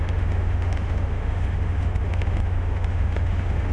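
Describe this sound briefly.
Steady rain pattering and crackling on an umbrella close to the microphone, over a strong steady low rumble.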